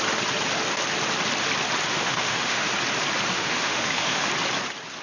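A shallow stream rushing and splashing over rocks in small cascades, a steady rush of water. A little after four and a half seconds in it drops to a quieter water sound.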